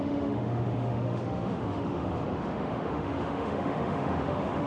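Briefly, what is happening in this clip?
Steady city street traffic noise.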